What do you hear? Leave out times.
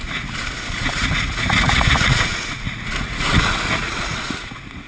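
Skis scraping and hissing over hard-packed snow on a downhill run, with wind rumbling on the microphone.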